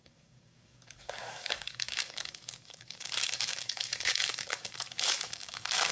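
A foil pack of Panini Mosaic basketball cards being torn open and crinkled by hand, starting about a second in, with sharp crackles that are loudest near the end.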